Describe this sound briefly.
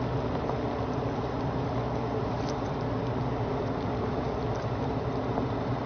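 Pot of sancocho, a thick meat-and-vegetable broth, boiling steadily.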